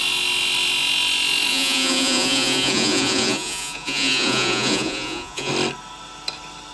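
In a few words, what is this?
wood lathe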